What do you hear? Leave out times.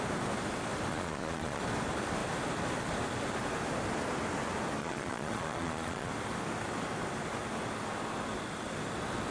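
Motorcycle at highway speed.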